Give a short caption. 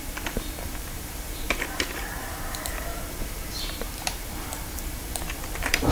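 Scattered computer keyboard and mouse clicks.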